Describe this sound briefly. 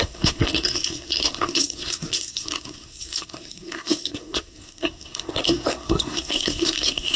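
Close-miked chewing of a big mouthful of burger: wet, crackly chewing in several spells with short pauses between them.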